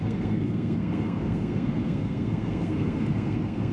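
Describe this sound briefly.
Cabin noise inside an E2 series Shinkansen running at high speed: a steady noise of wheels on rail and air over the car, with a faint steady high whine.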